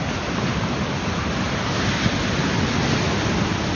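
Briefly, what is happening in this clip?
Ocean surf washing in over rocks and sand.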